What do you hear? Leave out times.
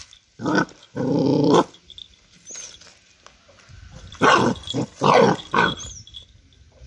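Black-and-tan puppy giving short playful barks and growls, a dozen or so separate yaps with gaps between them.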